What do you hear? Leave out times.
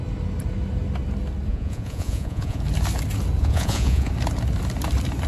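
Dry cement-and-aggregate repair mix poured from a paper sack into a plastic bucket of primer liquid.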